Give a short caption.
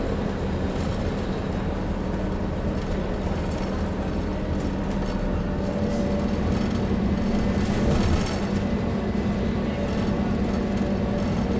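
Scania N230UD double-decker bus's five-cylinder diesel engine and drivetrain running as the bus drives along, heard from inside the upper deck, with the engine note rising and falling several times.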